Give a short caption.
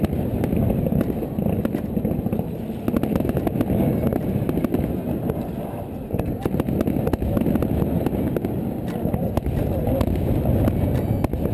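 Aerial fireworks bursting in quick succession.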